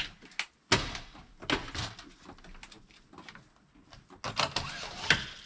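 A truck camper's entry door being unlatched and opened: a series of latch clicks and knocks, the loudest about half a second in.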